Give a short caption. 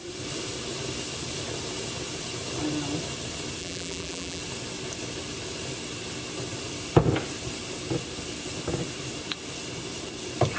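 Chopped green onion sizzling in hot oil in a frying pan, a steady hiss.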